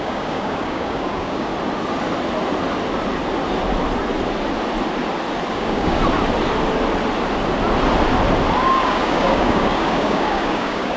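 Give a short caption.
Ocean surf breaking and washing up the beach.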